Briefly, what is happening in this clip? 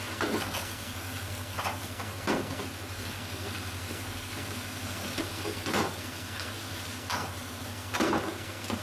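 Bean sprouts, carrot, green pepper and sliced pork sizzling in a frying pan as they are stir-fried with chopsticks: a steady frying hiss, broken by irregular clacks and scrapes of the chopsticks against the pan.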